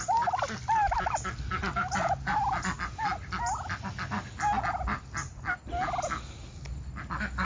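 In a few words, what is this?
turkey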